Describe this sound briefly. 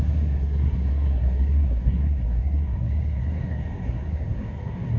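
Classic cars driving past slowly one after another, their engines running low and steady.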